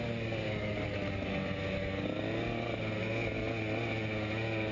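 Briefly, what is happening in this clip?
Dirt bike engine heard onboard while riding a motocross track, revving up and down again and again as the rider works the throttle and shifts gears.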